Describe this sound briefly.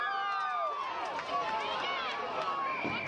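A crowd of many high-pitched voices shouting and cheering over one another, loud and continuous, as a football play is run.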